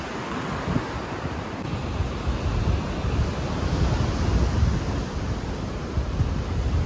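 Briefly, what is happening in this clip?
Steady rush of ocean surf, with wind buffeting the microphone in low gusts.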